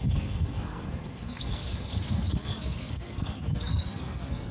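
A small songbird singing a quick phrase of high, repeated chirping notes, starting about one and a half seconds in, over a faint, uneven low rumble.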